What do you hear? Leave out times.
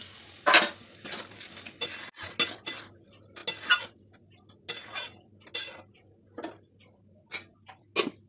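A spatula scraping and knocking against a metal kadai as boiled fruits are stirred through hot jaggery syrup, in irregular clinks and scrapes, over the faint sizzle of the simmering syrup.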